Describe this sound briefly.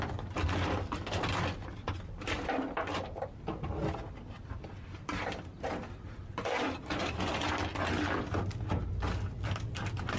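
Crushed dry ice being poured and raked with a scraper across a car's sheet-metal floor pan, which is coated in sound deadening. It makes clattering, crunching scrapes that come in irregular bouts. The dry ice is there to freeze the deadening so it can be chipped off.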